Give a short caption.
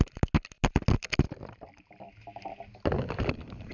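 Wind-driven hurricane rain buffeting the camera microphone.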